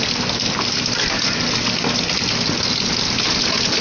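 Hail and heavy rain pelting down: a steady rush of rain with many sharp ticks of hailstones striking.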